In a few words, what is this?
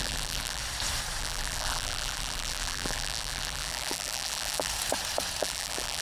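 frying pan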